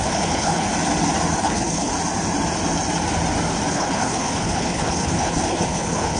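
Kubota DC-93 rice combine harvester running steadily while cutting standing rice, its diesel engine and harvesting machinery giving an even, unbroken drone.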